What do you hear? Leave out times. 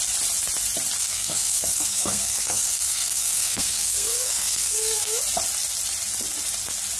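Sliced onions, green chillies and curry leaves sizzling steadily in hot oil in a nonstick pan, a South Indian tempering with mustard seeds and dal, with occasional light clicks of a wooden spatula stirring.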